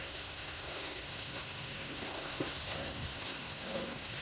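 A steady high hiss runs throughout, with faint voices of people talking in the distance.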